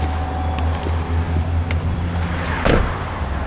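The driver's door of a 2004 Chevrolet Silverado 1500 regular cab slams shut once, sharply, about three seconds in, over the low steady hum of its idling engine.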